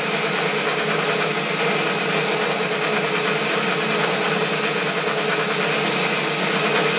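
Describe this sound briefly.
Metal lathe running while a carbide-insert turning tool takes a steady cut along a bar: a continuous rasping hiss of cutting over the hum of the lathe's motor and gearing.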